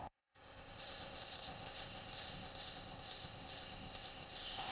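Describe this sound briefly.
Crickets chirping.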